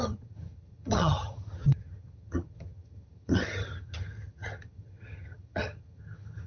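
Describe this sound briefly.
A man's sharp, forceful breaths, puffed out one after another as he pushes through a set of lateral raises.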